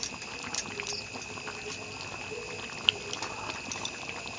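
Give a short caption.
Thick chickpea curry boiling in an aluminium kadai, the sauce bubbling with many small pops and crackles.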